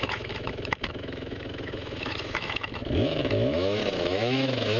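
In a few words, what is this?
dirt bike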